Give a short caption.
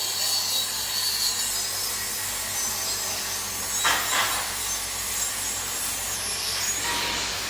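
Steady, scratchy hiss of welding-shop noise.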